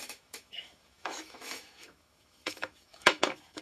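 Paper and packaging being handled on a workbench: a series of short rustles and rubs with a few knocks, the loudest a sharp click about three seconds in as a small object is set down on the bench.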